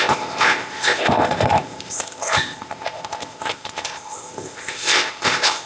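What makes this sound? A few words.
handling noise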